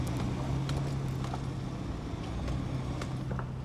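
A 1998 Jeep Cherokee driving slowly over a gravel road: a steady engine hum under a rough haze of tyre noise, with scattered small clicks and knocks from the gravel.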